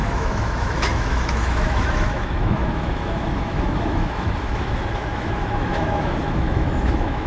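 Steady rumbling ride noise from a moving bicycle's camera: wind and road rumble, with street traffic in the mix. A couple of sharp clicks or rattles come about half a second in.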